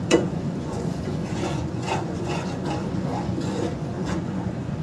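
Wooden spatula stirring and scraping thick tomato-chilli chutney in a non-stick pan, with one sharp knock against the pan about a third of a second in and softer scraping strokes after it.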